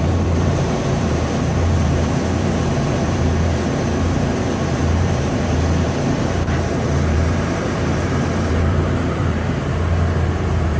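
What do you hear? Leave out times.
Twin 7.4-litre MerCruiser V8 gasoline inboard engines of a cruiser running at speed: a loud, steady drone with a throbbing low beat, over the rush of wind and water past the hull.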